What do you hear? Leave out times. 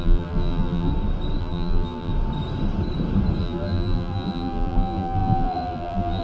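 Inside a Mitsubishi Crystal Mover automated people-mover car in motion: a steady rumble of the running train.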